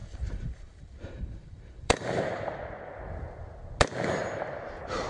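Two AR-15 rifle shots, about two seconds apart, between stretches of rustling movement through dry leaves.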